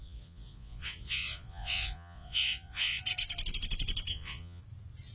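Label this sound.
woodpecker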